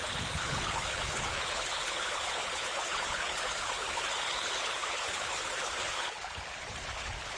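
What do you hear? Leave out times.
Steady rush of flowing creek water.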